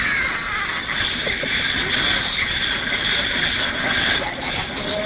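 A harsh, raspy screeching voice sings or wails without a break, wavering in pitch. It is meant to sound like tormented souls screaming in hell.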